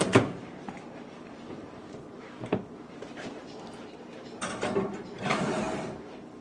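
Open Maytag Gemini oven being handled: a couple of sharp metallic clicks near the start, single knocks about three seconds in and near the end, and a short rushing scrape around the middle.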